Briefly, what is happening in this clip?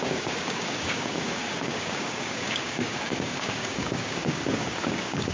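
Heavy tropical rain falling steadily onto leaves and an asphalt lane, an even hiss.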